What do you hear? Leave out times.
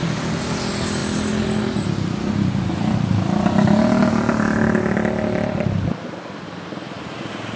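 Distant jet airliner engines, a steady roar with a low droning tone that grows louder.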